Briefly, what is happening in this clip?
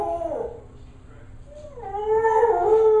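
Dog howling in long, drawn-out howls.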